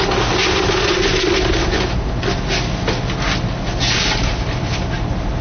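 Large paper poster rustling and crinkling as it is handled and rolled up by hand, busiest in the first two seconds, with another short rustle about four seconds in.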